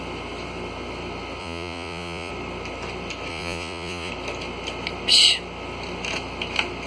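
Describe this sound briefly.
Two-month-old Border Collie puppy chewing and pawing at a frame edge on a tiled floor: scattered light clicks and taps of teeth and claws.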